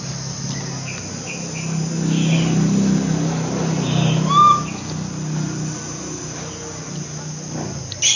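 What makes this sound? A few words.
insects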